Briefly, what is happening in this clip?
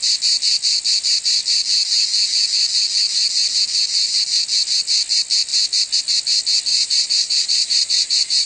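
Cicadas singing: a steady, high-pitched, rapidly pulsing buzz.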